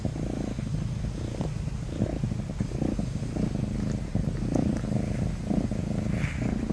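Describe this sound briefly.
A domestic cat purring quietly and steadily.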